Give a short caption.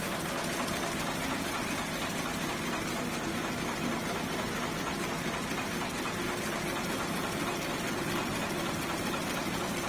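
HD190 roll-feed block-bottom kraft paper bag making machine running at production speed: a loud, steady, fast mechanical clatter.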